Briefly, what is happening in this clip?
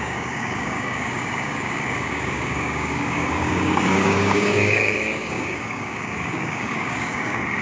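Komatsu crawler excavator running under load as it tracks up the ramps onto a truck's deck.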